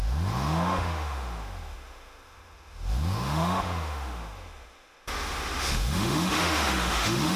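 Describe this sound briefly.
BMW E46 325ti Compact's straight-six revved in repeated throttle blips through a dual-tip exhaust whose rear silencer has been opened, cleaned out and refitted.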